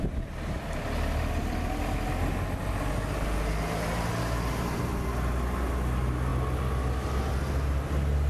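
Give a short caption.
Heavy diesel self-loader trucks driving slowly past one after another, their engines running with a low rumble whose pitch shifts up and down several times.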